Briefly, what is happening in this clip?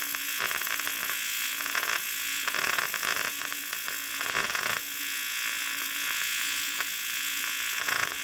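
TIG welding arc hissing and crackling steadily as silicon bronze filler rod is fed onto an old cast iron motorcycle cylinder head, with a faint steady hum under it.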